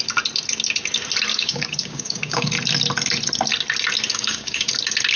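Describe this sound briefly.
Thin stream of water from a kitchen faucet pattering and dripping onto a Vaseline-coated paper towel and into a stainless steel sink, faint and irregular, the water running off rather than soaking in.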